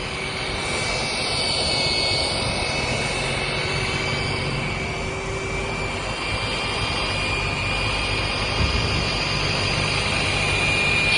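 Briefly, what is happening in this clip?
DeWalt DWP849X rotary buffer running with a wool pad, cutting oxidized boat gelcoat with heavy-cut rubbing compound: a steady high motor whine over the hiss of the pad on the hull.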